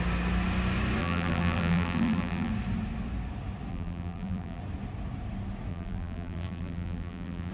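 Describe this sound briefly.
2011 BMW X3's 3.0-litre straight-six engine idling.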